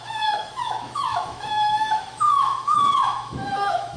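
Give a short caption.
Six-week-old Border Collie puppies whining and yipping.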